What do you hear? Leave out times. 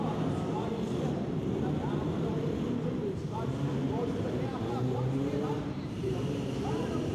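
Several off-road race trucks' engines running together inside an arena hall, revving up and down as the trucks race over the dirt.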